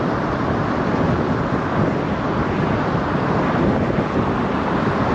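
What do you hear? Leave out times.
Steady road and wind noise from a moving car.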